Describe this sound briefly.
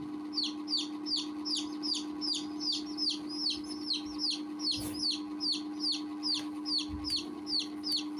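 Baby chicks peeping.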